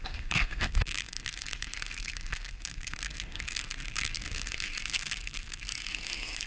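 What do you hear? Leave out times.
Snowboard sliding over groomed snow, a continuous crunchy scraping with crackles from the board's base and edges.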